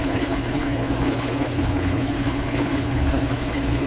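Electric cheese slicer running, its motor and spinning blade giving a steady low hum.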